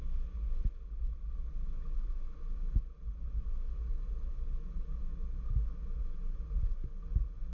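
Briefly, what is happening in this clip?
Low, steady rumble of water heard through a submerged camera in a fish hatchery tank.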